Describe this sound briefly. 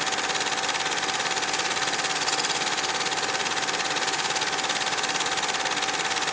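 A machine running steadily, a continuous hiss with a constant high hum through it, never changing in level or pitch.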